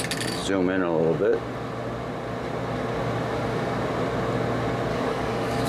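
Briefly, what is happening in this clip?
Aerosol can of Dupli-Color clear adhesion promoter being shaken, its mixing ball rattling rapidly in three long bouts.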